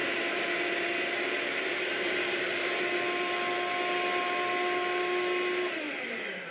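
Hoover Cyclonic corded stick vacuum (SH20030) running in its bare-floor mode with the brush roll off: a steady motor whine over a rush of air, pretty quiet for a vacuum. About five and a half seconds in it is switched off and the motor winds down with a falling whine.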